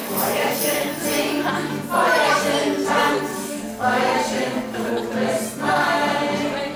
Hasenheide, Kreuzberg, Berlin - kindergarden celebration
late St.Martin celebration in a multi-cultural kindergarden in Berlin Kreuzberg.
Berlin, Germany, 30 November 2012